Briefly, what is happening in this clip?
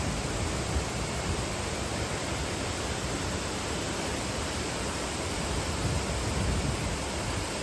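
Waterfall pouring: a steady, dense rush of falling water.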